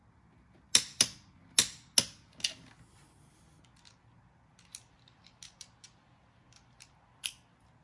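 A series of sharp mechanical clicks and knocks: four loud ones in quick succession about a second in, then fainter scattered clicks, and one more loud click near the end.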